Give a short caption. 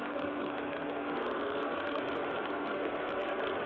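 Tractor engine running steadily under load while its boom-arm flail mower cuts through a hedge, an even, unbroken machine drone.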